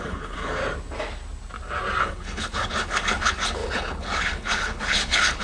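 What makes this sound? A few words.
sandpaper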